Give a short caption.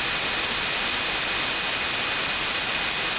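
A single steady sine-wave test tone at 11197 Hz, a very high-pitched whine held at constant pitch and level.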